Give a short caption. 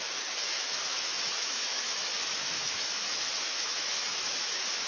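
A steady, loud hiss that starts suddenly and does not vary, strongest high up.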